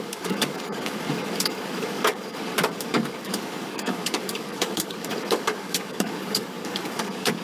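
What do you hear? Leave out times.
Hail pelting a car's body: a steady rush of falling hail with many sharp, irregular hits on the metal.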